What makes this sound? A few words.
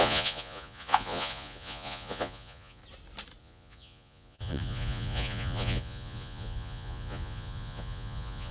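knocks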